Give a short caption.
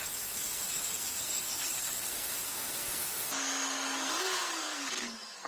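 Electric drill spinning a fine Scotch-Brite disc against the zinc-plated body of a motorcycle rear shock absorber, a steady scrubbing whir that changes level a few times.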